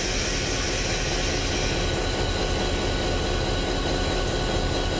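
EMD GP-series (Geep) diesel-electric locomotive engine running steadily, heard from inside the cab with a deep rumble and a constant drone.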